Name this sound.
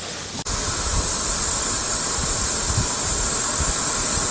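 camp stove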